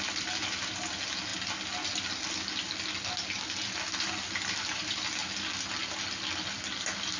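Cornflour-coated chicken pieces deep-frying in hot oil in a kadai: a steady sizzle with scattered crackles and pops, and a steel spoon stirring the pieces in the oil.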